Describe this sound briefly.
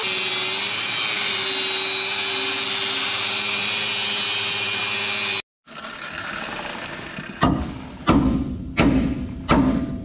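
DeWalt angle grinder cutting through a seized steel nut on a Hendrickson trailer suspension pivot bolt, its motor pitch dipping and recovering as the disc is pressed into the metal.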